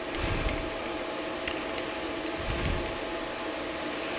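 Light metallic clicks and scrapes of a 1911 pistol's steel slide and frame being handled during reassembly, with two soft bumps about half a second and nearly three seconds in.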